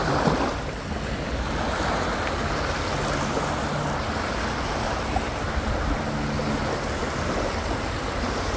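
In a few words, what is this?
lake waves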